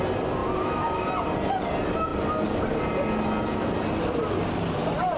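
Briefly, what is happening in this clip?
Passers-by talking over a steady drone made of several held tones.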